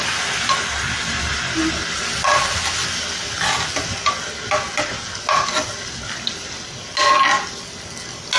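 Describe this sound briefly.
Hot sauce sizzling as it is spooned over chicken in a pre-heated pan.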